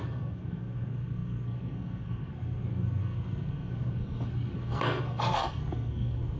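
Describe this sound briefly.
Large kitchen knife slicing through a peeled raw potato and knocking on a plastic cutting board.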